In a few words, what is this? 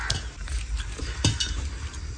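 bird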